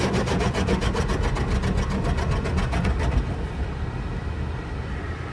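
High-pressure water jets of a WashTec automatic car wash spraying over the car, heard from inside the cabin: a rapid pulsing hiss, about seven pulses a second, that fades out about three and a half seconds in and leaves a low rumble.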